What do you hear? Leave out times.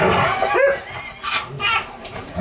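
Two dogs greeting excitedly at close range.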